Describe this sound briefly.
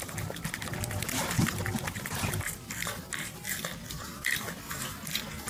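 A small puppy lapping a milky drink from a glass with its tongue: faint, irregular wet licking and smacking clicks.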